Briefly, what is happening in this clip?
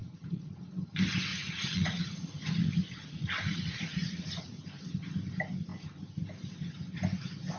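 Metal spoon stirring and scraping a spiced potato sandwich filling in a metal vessel.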